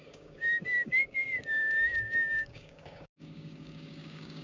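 Someone whistling a clear tune: a few held notes that shift slightly in pitch, for about two seconds starting half a second in. A faint steady low hum takes over near the end.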